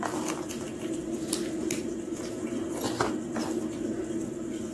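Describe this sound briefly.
Sheets of patterned scrapbook paper handled and shuffled by hand: soft rustles and a scattering of light flicks as sheets are lifted and slid over one another, over a low steady hum.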